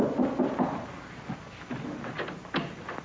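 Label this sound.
door knock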